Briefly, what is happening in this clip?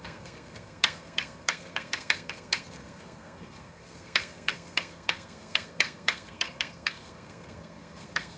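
Chalk writing on a blackboard: clusters of quick, sharp taps and scratches as each symbol is struck, with short pauses between groups, over a faint steady hum.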